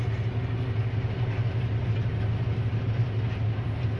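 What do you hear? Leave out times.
Deutz 180.7 tractor running steadily under load while mulching, heard from inside the cab as a loud, deep drone.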